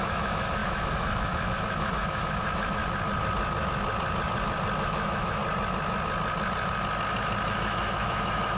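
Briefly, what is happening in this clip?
Ford 6.0 Power Stroke V8 turbo diesel idling steadily, its accessory belt drive running on a new belt, tensioner and two new idler pulleys. A steady high-pitched tone runs over the engine sound.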